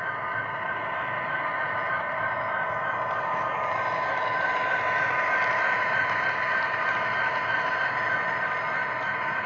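Model diesel locomotive and its grain hopper cars running past close by on layout track: a steady running sound with several held tones, growing louder to about five and a half seconds in and easing a little after.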